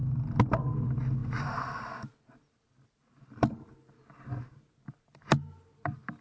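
Steady low rumble of wind and road noise on a bicycle-mounted camera while riding, cutting off suddenly about one and a half seconds in as the bike comes to a stop. After that, quiet with a few scattered sharp clicks and knocks.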